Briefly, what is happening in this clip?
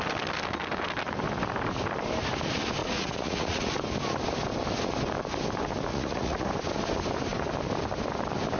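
Strong wind buffeting a camcorder's microphone at the seashore, a loud rough rushing with uneven gusts, over the wash of breaking surf.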